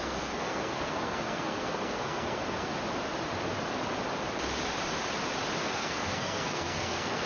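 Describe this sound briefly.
Rocky mountain stream rushing steadily over boulders and small cascades.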